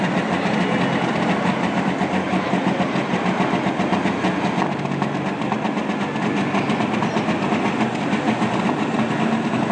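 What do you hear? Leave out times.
Big-rig semi truck's diesel engine running hard under load while pulling the weight sled, its stacks smoking.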